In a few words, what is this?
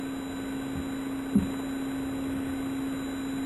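hum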